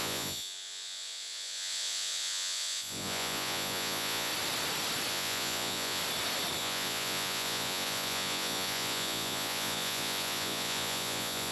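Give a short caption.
Electric angle grinder cutting into masonry, a loud steady grinding noise with a high whine.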